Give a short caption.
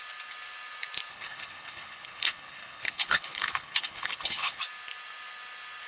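A small metal spoon clicking and tapping against jars of dye powder as the powder is scooped out and spread over the shirt. The taps are scattered.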